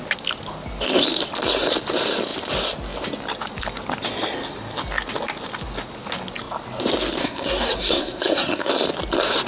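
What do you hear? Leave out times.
Close-up mouth sounds of a person eating: biting and chewing, first a piece of soup-soaked fried bean curd skin.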